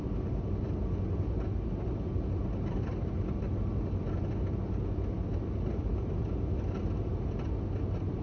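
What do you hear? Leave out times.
Semi-truck diesel engine and road noise while driving at a steady speed: a loud, even drone with a constant low hum.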